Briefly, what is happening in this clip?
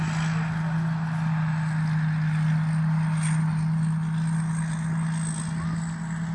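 Rice combine harvester running steadily: a constant engine drone with a faint high whine above it.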